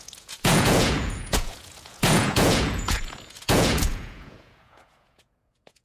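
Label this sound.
gunshots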